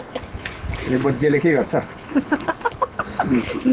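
Chickens clucking in short, repeated calls, fairly quiet, starting about a second in.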